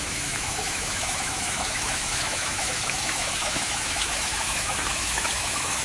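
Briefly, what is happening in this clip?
Steady rushing and splashing of water pouring into a garden fish pond from its waterfall feature.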